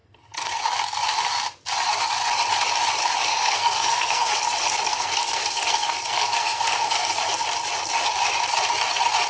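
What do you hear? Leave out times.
Comandante C40 hand coffee grinder grinding beans.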